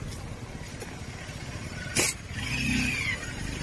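Low, steady rumble of motorcycles and street traffic, with one sharp click about halfway through.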